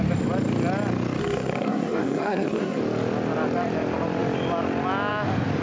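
Street traffic with motorbike engines running steadily, and people's voices talking over it.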